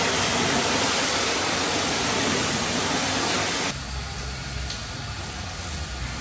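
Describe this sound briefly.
High-pressure washer jet spraying against a boat's fibreglass hull, a loud, even hiss.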